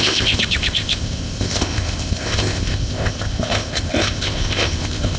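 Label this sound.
bird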